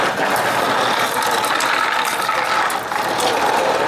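A small plastic wheeled toy pushed across paving stones, its wheels rattling in a dense, continuous clatter of clicks.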